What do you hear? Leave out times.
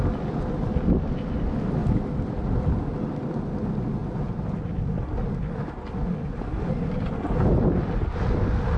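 Longboard wheels rolling over pavement, a steady rumble with wind buffeting the microphone.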